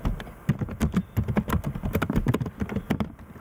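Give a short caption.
Typing on a computer keyboard.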